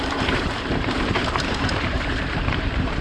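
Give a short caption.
Wind rushing over the camera microphone and mountain-bike tyres rolling over a loose gravel track on a fast descent, with frequent clicks and rattles from stones and the bike.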